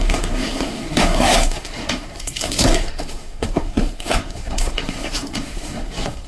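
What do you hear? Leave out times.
A cardboard shipping box being opened by hand.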